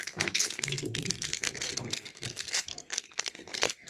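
Kinder Egg foil wrapper and packaging being crinkled and opened by hand, a run of small crackles and clicks that thins out in the second half.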